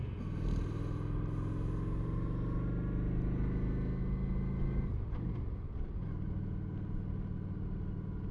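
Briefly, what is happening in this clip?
Motorcycle engine running at a steady road speed, with road and wind noise.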